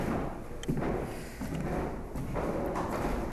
Guimaràes, castelo
steps inside the castle